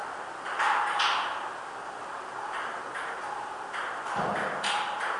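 Table tennis rally: a ping-pong ball clicking off paddles and the table in an irregular back-and-forth rhythm, with a dull thump about four seconds in.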